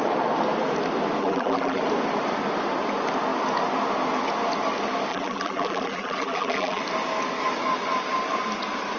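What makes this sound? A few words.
vehicle engine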